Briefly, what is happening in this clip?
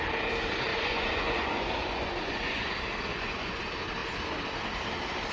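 Jet engines of taxiing aircraft at low power, a British Airways Airbus A319 and a small business jet: a steady whine over a rushing rumble.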